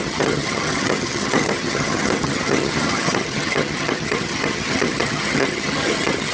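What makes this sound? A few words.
fireworks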